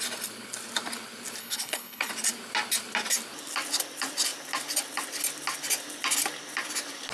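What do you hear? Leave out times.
Kitchen cooking sounds.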